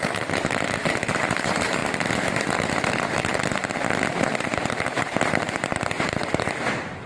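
A long string of firecrackers going off, a fast, unbroken crackle of many bangs a second, stopping about six and a half seconds in.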